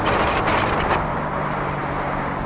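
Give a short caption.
Engine of the camera vehicle running steadily at highway speed, with wind and road noise on the microphone.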